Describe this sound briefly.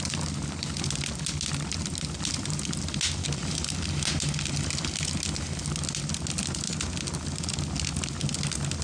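Log fire in a fireplace crackling.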